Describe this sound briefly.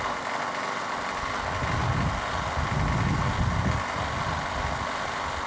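Craftsman push mower's small engine pull-started: a few faint knocks.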